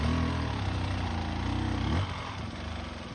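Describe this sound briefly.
Dirt bike engine blipped in repeated short revs, each rising and falling, between stretches of idle, as the bike climbs a rocky, wet creek bed under load.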